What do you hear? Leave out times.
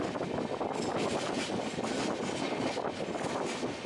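Train running at speed: wheels clickety-clacking over rail joints with rushing air.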